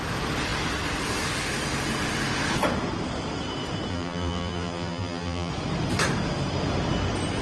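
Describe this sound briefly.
HE-217-B fabric pleating machine running steadily with a low hum.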